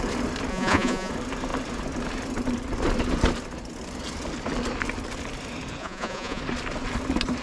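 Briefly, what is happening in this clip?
Mountain bike riding down a dirt trail: tyres rolling over dirt and roots, with repeated knocks and rattles from the bike over bumps and a steady hum through most of the ride.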